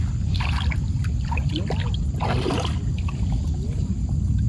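Shallow stream water trickling steadily at the bank, with two short noisy scrapes or splashes about half a second and two and a half seconds in.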